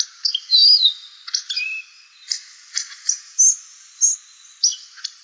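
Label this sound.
songbird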